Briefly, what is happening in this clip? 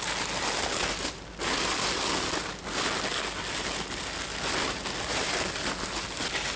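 Plastic bag crinkling and rustling as it is handled.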